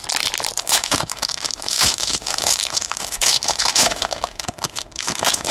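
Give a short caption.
Foil wrapper of a trading card pack being torn open and crinkled by hand.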